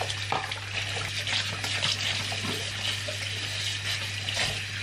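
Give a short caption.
Kitchen tap running into a stainless steel sink during hand dishwashing: splashing water with clinks and knocks of a glass, plates and cutlery against the sink.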